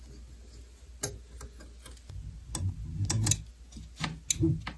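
3D printer endstop microswitch clicking as it is pressed by hand: irregular sharp clicks starting about a second in, with dull knocks of handling against the printer frame between them in the second half.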